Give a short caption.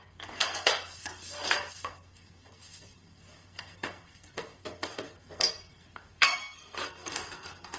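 Parts of a self-storing telescope and its pier being handled and unpacked: irregular clicks, knocks and rattles as pieces are taken out and the folding legs are opened.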